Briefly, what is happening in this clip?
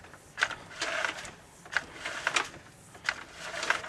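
Push cable of a sewer inspection camera being fed by hand into a drain line.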